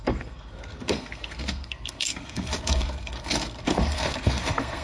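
Keys jangling and a front door clicking and knocking irregularly, about eight sharp clicks and knocks, as the door is opened by hand.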